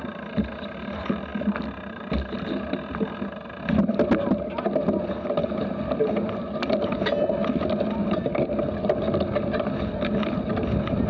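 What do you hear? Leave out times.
Riding a cyclocross bike with an action camera mounted on it: wind on the microphone and tyre rumble over grass and dirt, with knocks and rattles from the bike over rough ground.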